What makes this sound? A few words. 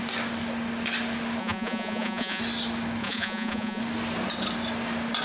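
spatula stirring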